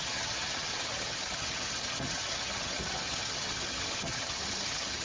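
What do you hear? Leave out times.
Duck meat sizzling on a charcoal grill.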